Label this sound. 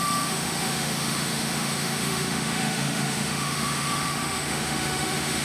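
sawmill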